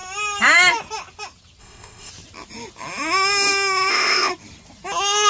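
A baby crying and whining in drawn-out wails, with a quick burst of falling cries about half a second in.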